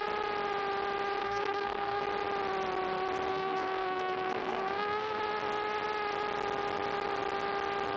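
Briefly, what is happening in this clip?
Mini quadcopter's Suppo brushless motors and propellers whining in flight, the pitch rising and falling gently with throttle over a steady hiss.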